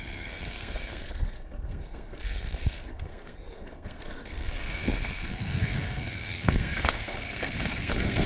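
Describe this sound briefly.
Mountain bike coasting down rough rock: the rear hub's freehub ratchet buzzing.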